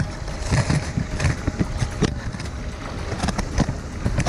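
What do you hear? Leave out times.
Shallow creek water splashing and lapping right at the microphone: irregular splashes and small bursts of water sound over a low rumble.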